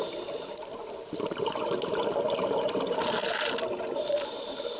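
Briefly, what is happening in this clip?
Underwater sound of scuba breathing.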